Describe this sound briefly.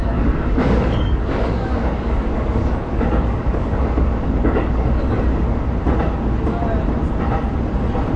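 Inside a Sotetsu commuter train running at about 70 km/h: a steady low rumble of wheels on rails, with scattered sharp clicks.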